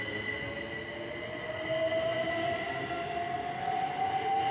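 A pair of Class 387 electric multiple units accelerating away from the platform, their traction motors whining with a pitch that rises steadily, over the rumble of the train passing, with a steady high tone above.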